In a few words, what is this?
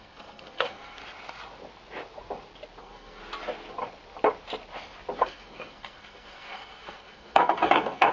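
roof tiles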